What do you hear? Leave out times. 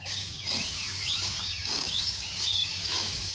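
Hand sickle cutting through dry rice stalks in repeated short strokes.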